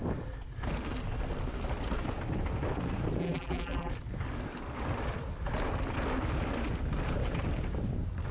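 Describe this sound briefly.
Wind buffeting an action camera's microphone as a mountain bike descends a dirt jump line at speed, with tyres rumbling on the dirt and frequent knocks from the bike over jumps and landings.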